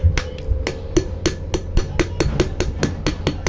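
Sharp clicks and cracks, about four a second, as pliers squeeze and crush the plastic case of a power MOSFET.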